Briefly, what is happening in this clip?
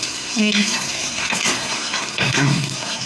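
Metal spoon stirring peas into a simmering meat and tomato stew in a stainless steel pot, over a steady sizzling hiss, with several sharp clicks of the spoon against the pot.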